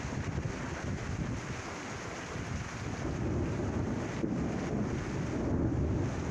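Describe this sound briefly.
Heavy rain pouring down in a windy storm, a steady hiss.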